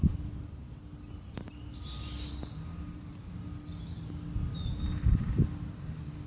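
Outdoor ambience with small birds chirping now and then over a faint steady low hum. A few soft low thumps sound close to the microphone, near the start and again about five seconds in.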